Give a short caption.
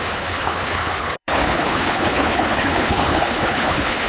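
Muddy floodwater of a flash flood rushing down a wadi channel, a steady rush of water.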